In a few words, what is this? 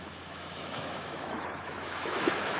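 water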